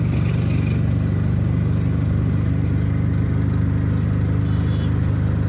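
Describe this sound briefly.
Auto-rickshaw engine running steadily while driving at a constant speed, heard from on board, a low drone with no change in level.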